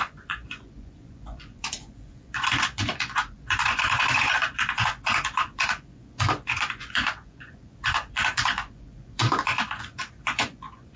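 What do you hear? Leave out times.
Typing on a computer keyboard.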